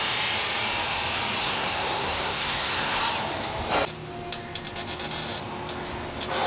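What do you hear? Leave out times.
Arc welding on steel exhaust pipe under a truck.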